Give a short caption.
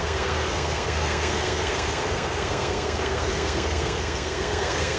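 Steady low drone of a boat's engine, mixed with wind and water noise.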